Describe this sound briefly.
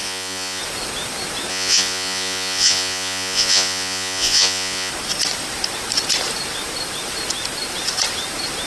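Small Victorinox pocket knife whittling a stick of ash wood: short, sharp cutting strokes at an irregular pace, often two or three close together.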